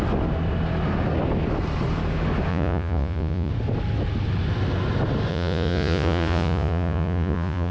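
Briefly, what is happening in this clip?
Honda scooter's engine running steadily under way, with wind buffeting the microphone and the noise of passing traffic.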